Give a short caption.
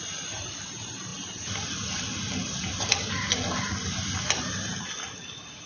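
Chicken pakoda deep-frying in hot oil in a kadai.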